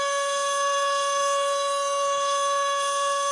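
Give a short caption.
Federal Signal Model 2 electromechanical siren running at full speed on a test, holding one steady, loud wailing tone with no rise or fall.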